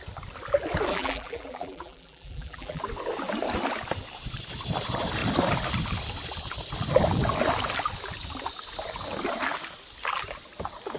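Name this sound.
canoe paddling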